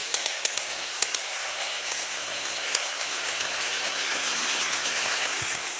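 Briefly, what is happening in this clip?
Model railway tank wagons rolling over the track: rapid, continuous clicking of the small wheels over rail joints with a steady running hiss.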